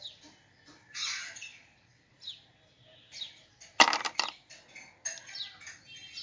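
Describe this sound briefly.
Small hard-plastic toy pieces handled over a plastic basket: a string of light clicks, taps and rustles.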